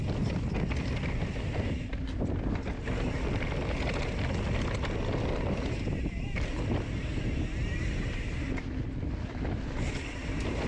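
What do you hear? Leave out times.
Heavy wind buffeting on a helmet-mounted camera microphone during a fast mountain-bike descent, over the crunch of Specialized Stumpjumper Evo tyres on dry dirt. Short knocks and rattles come through as the bike hits bumps.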